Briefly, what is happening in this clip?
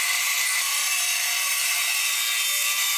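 Angle grinder with a thin cutting disc running under load as it cuts through aluminium plate: a steady high whine over harsh grinding hiss. The sound shifts abruptly several times.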